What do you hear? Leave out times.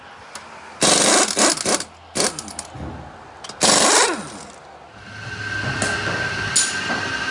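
Tire-shop machinery running.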